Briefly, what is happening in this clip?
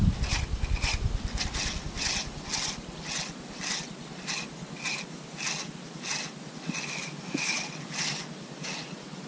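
Spinning reel being cranked to retrieve a lure.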